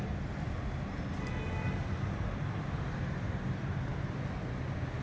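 Steady low rumble of road traffic on a city street, with a sharp click near the start and a faint, brief high tone about a second in.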